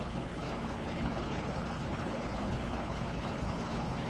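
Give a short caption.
Boeing 787-9's Rolls-Royce Trent 1000 turbofan engines running at low taxi power as the airliner taxis. It is a steady low hum with a few held tones, growing slowly louder.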